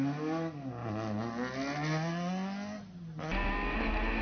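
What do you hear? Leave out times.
Race-prepared VW Golf GTI's four-cylinder engine revving in several quick rises and falls.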